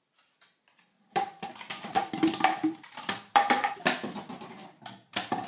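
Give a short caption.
A dog's sounds across several short pet clips.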